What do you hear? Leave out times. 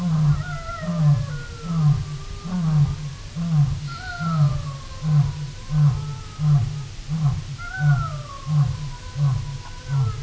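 A cheetah purring close by.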